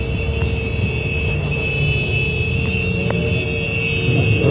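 A group of motorcycles riding slowly in procession, their engines running steadily and growing louder as they approach.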